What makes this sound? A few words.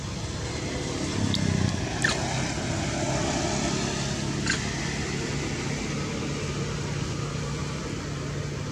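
traffic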